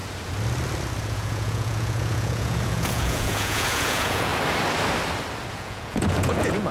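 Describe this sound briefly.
Surf washing onto a beach.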